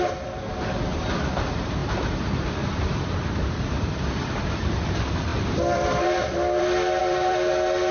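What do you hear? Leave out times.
A locomotive's multi-note chime sounding in a long-long-short-long pattern.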